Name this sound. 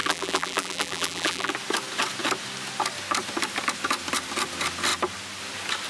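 machete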